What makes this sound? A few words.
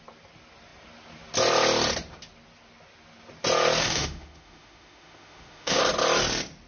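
air chisel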